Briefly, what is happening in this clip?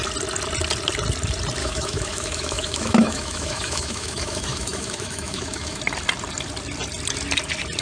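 Water pouring and trickling, broken by a few sharp knocks or splashes.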